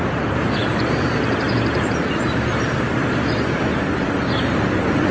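Steady outdoor city ambience at night: an even, low rumble of distant traffic, with a few faint high chirps now and then.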